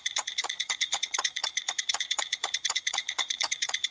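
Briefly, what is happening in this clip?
A Huawei phone clock app's countdown timer ticking rapidly as it runs down.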